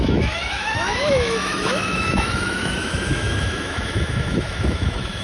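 Electric motor whine of a red RC monster truck, its pitch climbing gradually as the truck speeds away across the asphalt, over a low rumbling hiss of tyres and wind.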